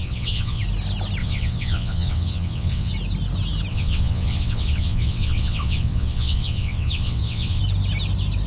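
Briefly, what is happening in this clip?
A flock of KUB kampung chickens with chicks at the feed, giving a constant chatter of short high peeps and clucks over a low steady rumble.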